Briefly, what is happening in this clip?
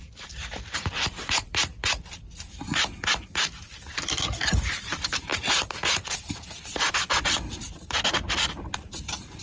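Hand sanding block rubbed over the edges of a small craft ornament piece.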